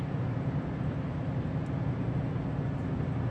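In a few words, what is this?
diesel locomotive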